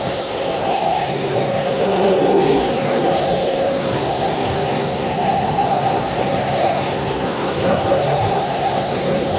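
Paint spray gun hissing steadily as it coats a flat panel, over a faint wavering hum.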